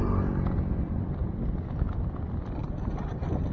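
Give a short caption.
Steady low rumble of riding noise on a bicycle rider's action camera.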